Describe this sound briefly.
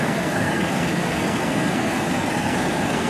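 Industrial air-bubble vegetable washing machine running: a loud, steady mix of motor hum and rushing water from its spray bars and wash tank, with a faint steady whine.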